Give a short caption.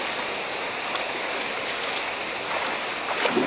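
Shallow stream running steadily over rocks.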